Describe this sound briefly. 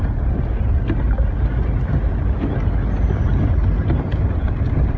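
Violent storm wind buffeting the microphone: a loud, steady rush heaviest in the low end, with many scattered ticks.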